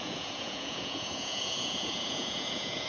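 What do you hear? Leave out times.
Steady engine whine over an even rushing noise, with one high tone slowly rising in pitch.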